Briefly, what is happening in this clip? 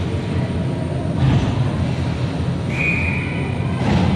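Ice rink ambience during a ringette game: a steady low rumble.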